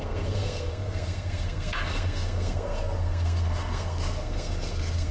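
Paintbrush strokes rubbing and scratching over the painting, going over an area again so the colour is even, against a steady low hum. There is one sharper tick about one and a half seconds in.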